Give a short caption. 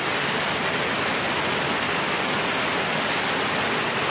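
Small waterfall splashing down onto rocks, a steady even rush of falling water.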